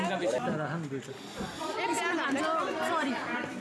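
Several people talking and chatting together at a meal table.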